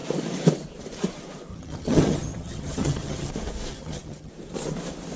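Nylon rustling of a sleeping mat and sleeping bag being handled and laid out on a camp cot, with a few sharp knocks, the loudest about two seconds in.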